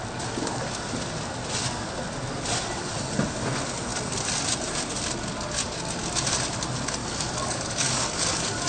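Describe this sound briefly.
Background noise of a market stall: a steady hum of activity with scattered short clicks and clatters and faint voices.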